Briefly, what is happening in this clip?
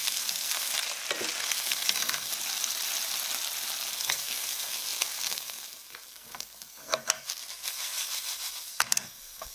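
Gyoza frying in oil in a nonstick frying pan: a steady crackling sizzle.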